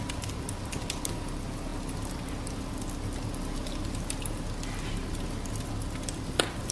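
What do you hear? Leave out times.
Firewood logs burning over glowing oak charcoal in an open fire pit: a steady crackle with scattered sharp pops.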